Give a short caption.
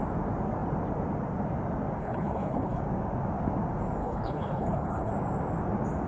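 Steady outdoor background rush with no distinct engine sound, with a few faint high chirps from small birds.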